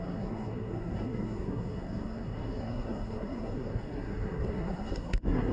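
Murmur of many visitors' voices inside a large stone cathedral, with one sharp click near the end.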